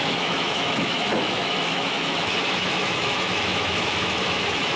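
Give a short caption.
Warner & Swasey No. 2 turret lathe running, with a steady mechanical whir from its motor and headstock gearing.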